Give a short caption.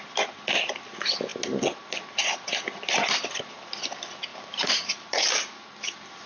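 The cardboard retail box of a Nike+ Sport Armband being opened and handled by hand: a string of irregular clicks, scrapes and rustles from the packaging.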